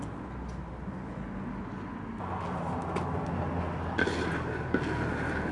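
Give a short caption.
Terebinth berries being roasted in a wide iron pan over a wood fire: a steady background hiss.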